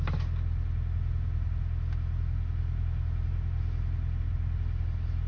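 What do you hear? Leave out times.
An engine idling with a steady low rumble.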